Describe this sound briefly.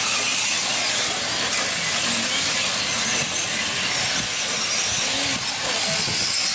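Several electric RC short-course trucks racing on a dirt track: a steady, high whine from motors and drivetrains that rises and falls in pitch with the throttle.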